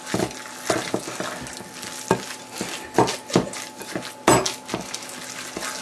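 Spoon stirring a thick banana and oat cookie dough in a mixing bowl, with irregular knocks and scrapes of the spoon against the bowl. The sharpest knocks come at the start and about four and a half seconds in.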